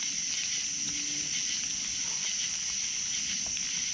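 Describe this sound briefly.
Steady high-pitched chorus of night insects, with a few faint clicks.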